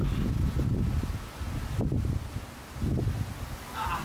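Wind buffeting the microphone, a low irregular rumble that comes and goes in gusts.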